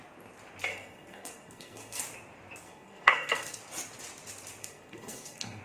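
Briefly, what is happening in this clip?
Eating saucy pork ribs by hand close to the microphone.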